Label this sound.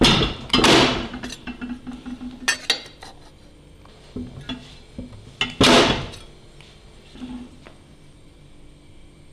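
fly press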